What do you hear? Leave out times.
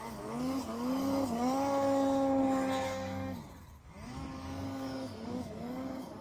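Ski-Doo Summit Expert snowmobile's turbocharged two-stroke engine revving as the sled carves through deep powder.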